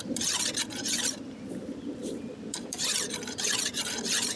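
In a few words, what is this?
hand file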